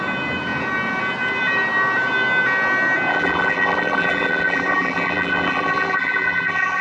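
Police two-tone siren, alternating between a high and a low pitch about every half second, over the running engines of passing trucks.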